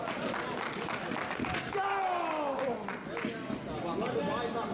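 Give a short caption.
Busy fencing-hall ambience: many voices talking at once in the background, with scattered sharp taps and clicks from the men's foil bout's footwork and blades on the piste.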